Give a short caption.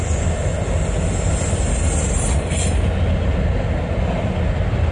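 Freight train cars rolling past with a steady, loud rumble of steel wheels on rail and clicks as the wheels cross rail joints.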